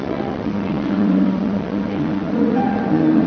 Domplatz Salzburg. Streetmusician Harp. People talking.
Österreich, 23 February